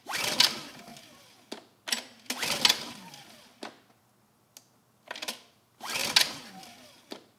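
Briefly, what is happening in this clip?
Honda EU2000i inverter generator being pull-started by its recoil starter.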